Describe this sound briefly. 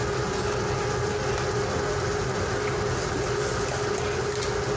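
Steady kitchen hum with a constant hiss, as a pot of chicken strips cooks on a gas stove.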